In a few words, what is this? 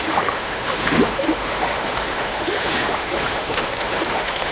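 river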